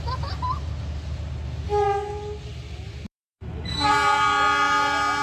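Diesel locomotive horn sounding a multi-tone chord: a short blast about one and a half seconds in, then, after a brief break in the audio, a long, loud blast from about three and a half seconds in.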